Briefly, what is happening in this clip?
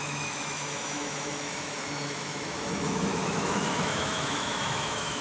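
Jet aircraft engines running on a carrier flight deck.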